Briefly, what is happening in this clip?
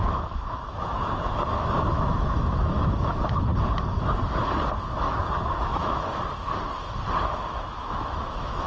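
Snowboard sliding and turning through soft, chopped snow: a rough hiss of the board on snow that swells and fades, mixed with wind buffeting the camera microphone.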